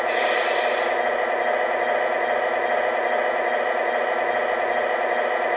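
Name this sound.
truck engine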